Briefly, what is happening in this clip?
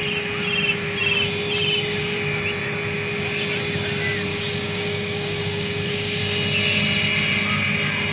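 Esky CPX radio-controlled collective-pitch electric helicopter in flight: a steady whine and buzz from its motor and spinning rotor, drifting slightly up and down in pitch as it manoeuvres.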